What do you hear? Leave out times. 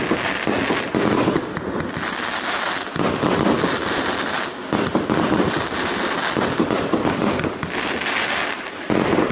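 A 188-shot fireworks cake firing shot after shot without a pause, a dense run of launches and aerial bursts.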